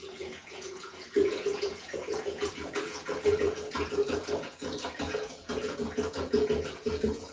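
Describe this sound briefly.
Water poured from a bottle into an electric kettle.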